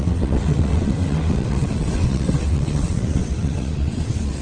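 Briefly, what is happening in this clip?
Freight cars of a mixed manifest train rolling past.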